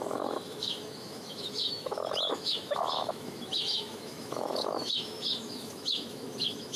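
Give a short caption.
Hen and chick dust-bathing in loose soil.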